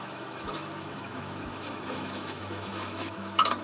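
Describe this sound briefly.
Steel pots and utensils clanking at a kitchen sink during dishwashing.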